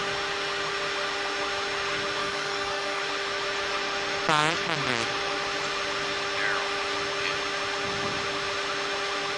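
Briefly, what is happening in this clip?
Steady cockpit drone of a twin-engine aircraft on approach, a hum of several steady engine tones.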